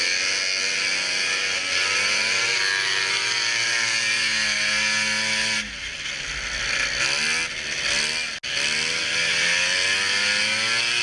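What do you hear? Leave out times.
Racing snowmobile engine running hard at high revs.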